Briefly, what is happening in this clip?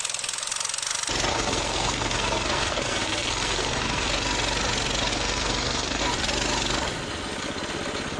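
Pit bike's small engine running under throttle, rising and easing off several times.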